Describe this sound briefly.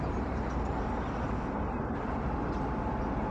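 R179 subway train running on elevated track: a steady rumble of wheels on rails and the steel structure.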